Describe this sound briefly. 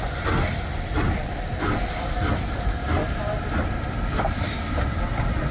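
LMS Stanier Black Five 4-6-0 steam locomotive starting its train: steam hisses steadily from the open cylinder drain cocks.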